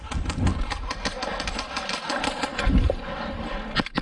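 A rough rustling, rattling noise of movement, then three sharp, quick cracks about three and a half seconds in: airsoft gun shots fired one at a time.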